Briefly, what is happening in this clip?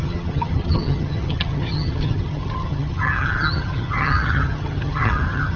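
Birds calling outdoors.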